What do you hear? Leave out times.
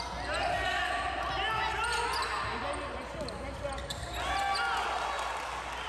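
Live sound of a basketball game in a gym hall: players and spectators calling out and talking, mixed with a basketball being dribbled on a hardwood court.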